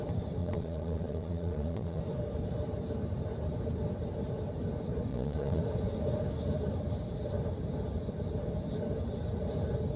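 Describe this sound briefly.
Steady road and engine noise inside a vehicle cruising on a motorway: a low rumble with a steady hum.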